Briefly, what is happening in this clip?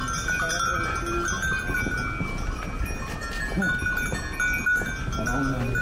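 Many small bells jingling steadily and overlapping, as worn by goats or sheep moving along the trail.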